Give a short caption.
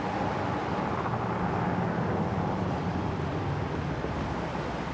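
Steady rushing of flowing river water, with wind on the microphone.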